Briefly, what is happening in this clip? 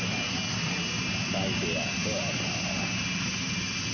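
Aermacchi MB-339's Rolls-Royce Viper turbojet whining steadily at taxi power: a loud, high whine of several close tones over a hiss, unchanging as the jet taxis by.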